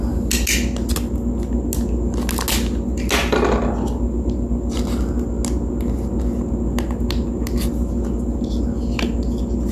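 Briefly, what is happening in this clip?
Clear plastic bag crinkling as it is handled, alongside trading cards being shuffled.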